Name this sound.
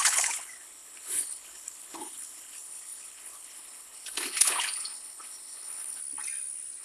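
water splash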